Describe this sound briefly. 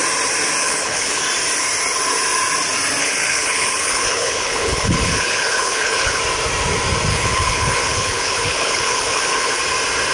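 Handheld hair dryer running steadily, a constant rushing hiss of blown air as it dries a dog's coat.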